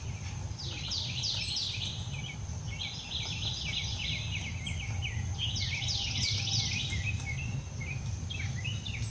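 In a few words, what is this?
bird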